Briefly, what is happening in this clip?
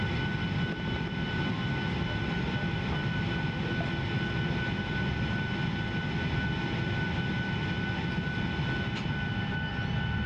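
Boeing 737-700's CFM56-7B jet engines running steadily at low power while taxiing, heard inside the cabin as a constant low rumble with a steady high whine.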